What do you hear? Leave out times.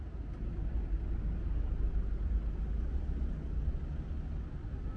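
City street ambience dominated by a steady low rumble of road traffic, with no single event standing out.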